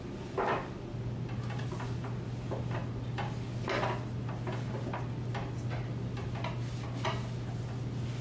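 Light knocks and clicks of household objects being handled and set down, three of them sharper than the rest, the loudest about three and a half seconds in. A steady low hum runs underneath.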